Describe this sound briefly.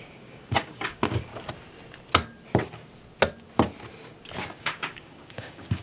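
Bread dough being worked by hand: kneaded in an enamel bowl, cut with a knife on a wooden board and pressed flat on the floured board, giving soft rubbing and slapping with scattered irregular knocks on wood.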